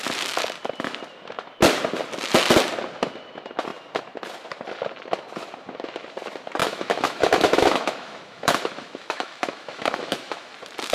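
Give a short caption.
Fireworks and firecrackers going off, with irregular sharp bangs and runs of rapid crackling pops, and a few faint falling whistles.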